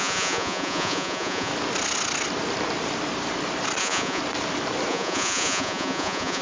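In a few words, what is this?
fur scratching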